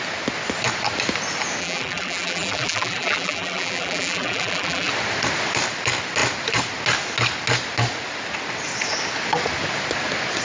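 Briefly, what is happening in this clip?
Hammer knocking on wooden stakes as a stick basket trap is built.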